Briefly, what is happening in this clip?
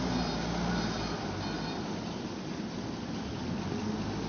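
Linde forklift engine running and revving up and down as the truck manoeuvres and lifts paper rolls with its clamp.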